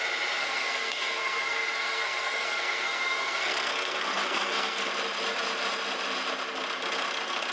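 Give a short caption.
Wells Index vertical milling machine spinning a carbide-insert shell mill at about 300 rpm as the table feeds.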